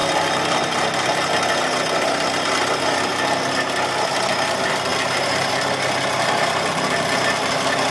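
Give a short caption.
Excavator-mounted hydraulic vibratory pile driver running continuously as it vibrates a vinyl sheet pile down into the soil through a mandrel. A steady, loud, unbroken din.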